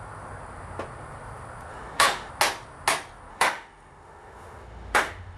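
Claw hammer driving a nail through a 2x4 framing board into a wooden spacer block. Four sharp strikes about half a second apart start near two seconds in, then after a short pause two more strikes follow.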